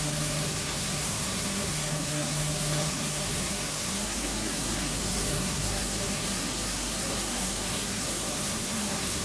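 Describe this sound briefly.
Steady hiss with a low electrical hum. This is the background noise of an analogue video recording with no programme sound on it.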